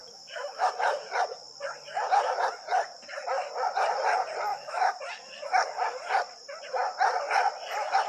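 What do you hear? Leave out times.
Crickets chirring steadily.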